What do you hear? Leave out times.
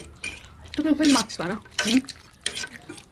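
Utensils clinking and scraping against a bowl or plate as food is stirred and eaten.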